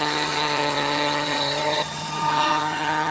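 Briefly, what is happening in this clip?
CNC router spindle cutting into painted wood boards: a steady whine whose held tones shift in pitch a few times as the bit works through the wood.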